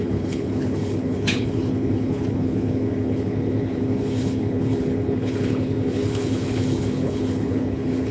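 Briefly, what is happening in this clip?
Steady mechanical hum made of several low, unchanging tones, with a few light clicks from knife work on a beef carcass.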